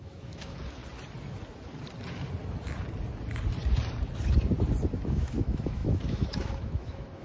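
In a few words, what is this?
wind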